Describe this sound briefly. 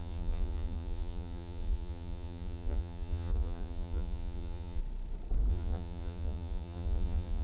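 Car engine running at low speed, heard from inside the cabin, driving slowly over a rough dirt track, with a steady low rumble. There are occasional knocks as the car jolts over ruts.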